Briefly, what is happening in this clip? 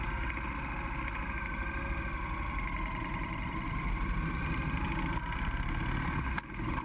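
Motorcycle engine running under way, with wind noise on the bike-mounted camera's microphone.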